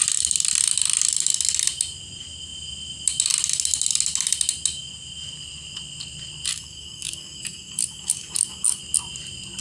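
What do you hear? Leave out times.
Drag clicker of a baitcasting reel ratcheting in two rapid bursts as the spool is turned against the drag.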